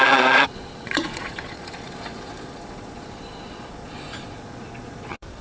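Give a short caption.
Countertop blender motor running at full speed, pureeing crushed peanuts, sticky rice and beef stock into a thick sauce, with a wavering hum.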